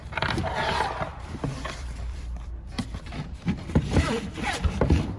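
Nylon webbing strap rustling and scraping as it is pulled through a slot in a metal scuba backplate, with a few light knocks and clicks in the second half.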